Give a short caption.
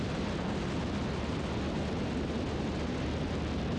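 Steady wind rush buffeting the wing-mounted camera's microphone of a Cessna 152, with the light plane's piston engine droning underneath.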